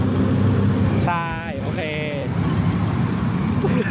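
Loud road traffic, cars and motorcycles passing on a busy street, making a steady rumble and hiss.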